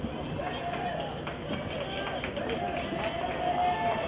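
Crowd of fans talking and calling out, several voices overlapping over a steady outdoor hubbub.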